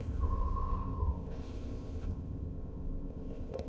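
Steady low rumble inside a car cabin. A short squeak about half a second in falls slightly in pitch.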